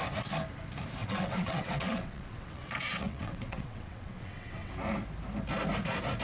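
A saw blade worked by hand through the wall of a plastic jerry can, in quick rasping strokes. It eases off in the middle, then the strokes pick up again.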